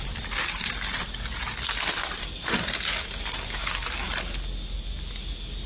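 Plastic packaging crinkling and rustling against cardboard as a sealed plastic document pack is handled and pulled out of a TV box, dense and crackly for about five seconds, then quieter.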